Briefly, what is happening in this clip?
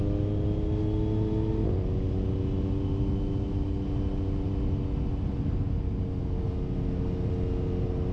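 Motorcycle engine running under way.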